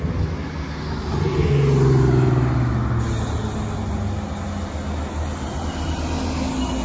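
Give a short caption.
City buses' engines running and passing on the road.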